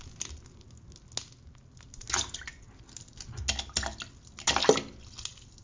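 Lumps of thick cooked oatmeal dropped by hand into a toilet bowl's water, landing in a series of irregular plops and splashes, the loudest near the end. This is a foley imitation of poop dropping into toilet water.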